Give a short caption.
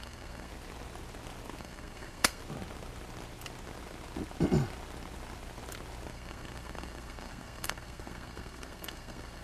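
Steady rain falling, with a few sharp clicks of single drops striking close by.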